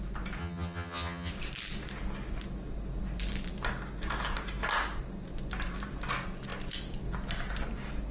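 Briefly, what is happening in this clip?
Small plastic game dice and their packaging being handled: scattered crinkling rustles and light clicks at irregular intervals.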